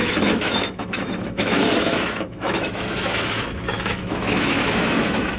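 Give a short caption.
Metallic ratcheting, clicking and clanking of tie-down rigging (a strap, its hooks and a cable) being handled against a steel diamond-plate truck deck, over a steady low hum.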